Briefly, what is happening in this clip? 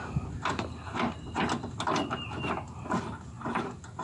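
Irregular clicks, taps and knocks of hand tools and hands on metal as the nut holding the lower control arm of a Mercedes W211 E-Class is loosened.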